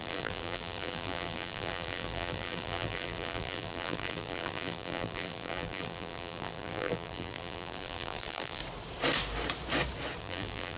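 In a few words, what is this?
hand saw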